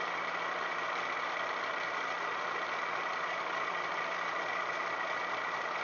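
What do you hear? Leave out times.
Vertical milling machine side-milling a plastic block with a 7/16-inch two-flute uncoated carbide end mill in a climb cut. The spindle and cutter make a loud, steady noise with a clear high tone.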